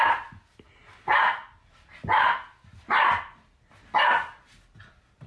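A puppy barking at a cat: five loud barks, about one a second.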